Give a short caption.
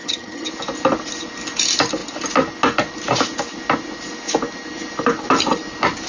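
Steel hoist chain clinking and rattling in many short metallic taps as it is pulled and handled, over a faint steady hum.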